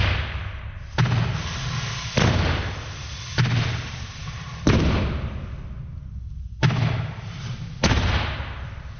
Fireworks in Silo
I let off fireworks inside a silo. Unfortunately the best audio I got was from the gopro inside. In the beginning you hear the door slam, then the hissing of the fire shower which lights all the other fireworks - then things go crazy.